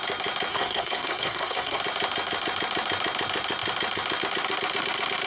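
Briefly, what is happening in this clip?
Electric-powered 1/10th-scale Markie model engine running, its belt-driven mechanism making a fast, even mechanical clatter.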